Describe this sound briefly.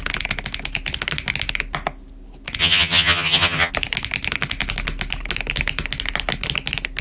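Fast, continuous typing on a QSENN DT35 87 mechanical keyboard fitted with factory-lubed HMX Violet linear switches, with a PC plate, full foam and PBT keycaps.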